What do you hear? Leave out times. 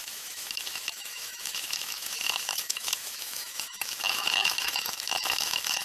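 Hands rolling a clay coil back and forth on a board: irregular soft patting and rubbing of skin on damp clay, with scattered light taps and clicks that come in clusters.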